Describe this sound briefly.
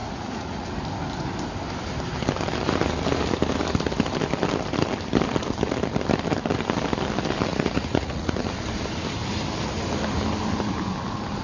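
Steady rain falling on a city street, with traffic going by on the wet road.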